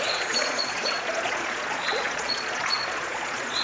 Klosterberg, Bad Berka, Deutschland - Beneath the Ilm Bridge #2
*Recording technique: ORTF inverted close to riverbank.
SOUND character: Palpable tones, forms, gestures and textures in sound. Dotted vocalizations of birds and occasional vehicular traffic.
The Ilm is a 128.7 kilometers (80.0 mi) long river in Thuringia, Germany. It is a left tributary of the Saale, into which it flows in Großheringen near Bad Kösen.
Towns along the Ilm are Ilmenau, Stadtilm, Kranichfeld, Bad Berka, Weimar, Apolda and Bad Sulza.
In the valley of Ilm river runs the federal motorway 87 from Ilmenau to Leipzig and two railways: the Thuringian Railway between Großheringen and Weimar and the Weimar–Kranichfeld railway. Part of the Nuremberg–Erfurt high-speed railway also runs through the upper part of the valley near Ilmenau.
*Recording and monitoring gear: Zoom F4 Field Recorder, RODE M5 MP, Beyerdynamic DT 770 PRO/ DT 1990 PRO.